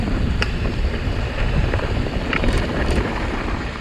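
Mountain bike rolling downhill on a dry dirt trail: wind buffeting the microphone over the tyres and the rattle of the bike, with a couple of sharp clicks.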